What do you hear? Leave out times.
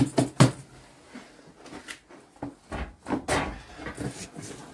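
Hands patting and slapping flatbread dough on a cloth, with soft irregular thumps and rustling of fabric.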